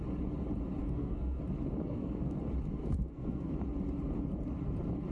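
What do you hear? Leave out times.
Steady wind rushing over the microphone of a camera riding on a racing bicycle at speed.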